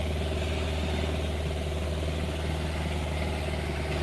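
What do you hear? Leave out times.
Sonalika 750 tractor's diesel engine running hard at a steady pitch under heavy load while pulling a weighted disc harrow through soil.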